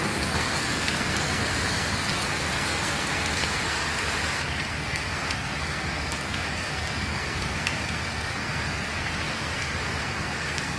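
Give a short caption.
Steady rain falling on a wet brick-paved lane and trees, with scattered sharper drop hits.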